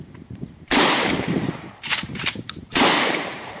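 Pump-action shotgun fired twice, about two seconds apart, each blast trailing off over most of a second, with shorter sharp clacks in between.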